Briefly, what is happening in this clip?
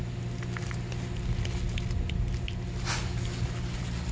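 A dog chewing a pink rubber squeaky toy and squeaking it.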